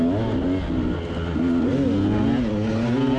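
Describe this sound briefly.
Off-road dirt bike engine revving hard under a rider's throttle.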